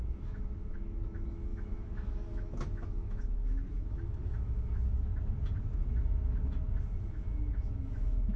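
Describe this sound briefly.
Mercedes-Benz Citaro CNG city bus's gas engine running as the bus drives off. There is a steady low rumble, a whine that rises as it speeds up and falls again as it slows, and runs of regular ticking.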